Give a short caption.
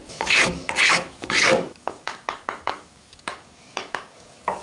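Spokeshave taking shavings off a hickory hammer handle held in a vise.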